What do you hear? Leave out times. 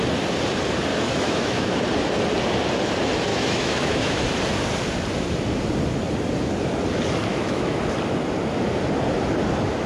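Ocean surf breaking on a sand beach and washing through the shallows: a steady rush that swells louder a couple of times.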